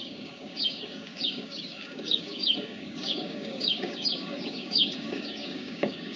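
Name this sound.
steam locomotive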